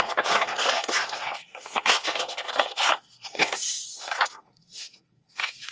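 A sheet of paper rustling and crackling as it is handled, then scissors cutting through it in several short snips over the last few seconds.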